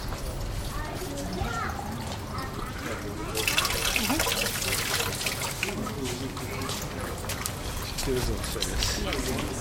Kalemegdan, Belgrade - Cesma, crkva Sv. Petke, (Church St. Petka)
Belgrade, Serbia, 14 June 2011